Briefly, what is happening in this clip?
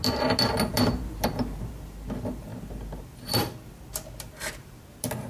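Small steel transmission parts clinking and tapping as they are handled and fitted together by hand, in several clusters of light metallic clicks, some ringing briefly.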